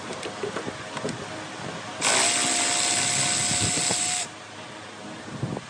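A power tool runs for about two seconds, spinning up quickly and then holding a steady pitch, with light clicks and knocks of tools and parts before and after it.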